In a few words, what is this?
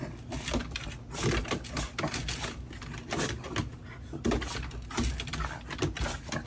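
dog paws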